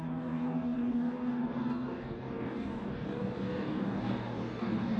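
A pack of GT3 race cars passing at speed at the race start, several racing engines sounding together in steady overlapping tones.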